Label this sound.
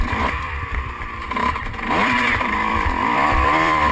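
dirt bike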